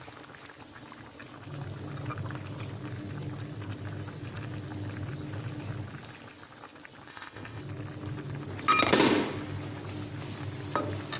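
Tilapia gulai, a coconut-milk curry, simmering and bubbling in a pan. There is a brief loud noise about eight and a half seconds in and a small click a couple of seconds later.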